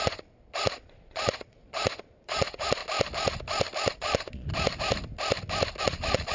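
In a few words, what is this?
airsoft gun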